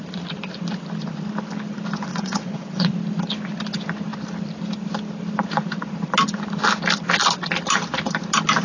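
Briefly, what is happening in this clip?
Close-up chewing of a chocolate-coated marshmallow.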